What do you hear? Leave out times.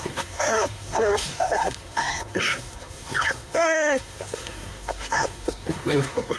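Bernese Mountain Dog puppies whimpering and yipping in a string of short, high calls.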